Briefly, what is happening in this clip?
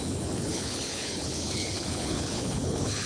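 Florida East Coast Railway freight train's well cars rolling past at close range: a steady rumble and rattle of wheels on rail, with high-pitched wheel squeal coming and going several times.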